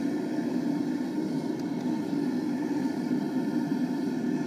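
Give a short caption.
Gas burner of a small aluminium-melting furnace running steadily and loudly while the melt is tended.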